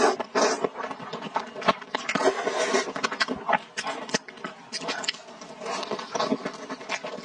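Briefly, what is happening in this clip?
Close-miked eating sounds: wet chewing and lip smacks on spicy fish balls.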